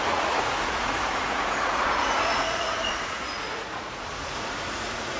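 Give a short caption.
Hiroden streetcar 1901, a former Kyoto City tram of the 1900 series, running on street track amid road traffic.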